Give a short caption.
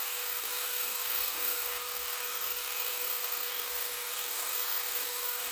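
Electric finger sander (narrow belt sander) running steadily, its belt sanding the carved wood surface with a rasping hiss over a steady motor hum.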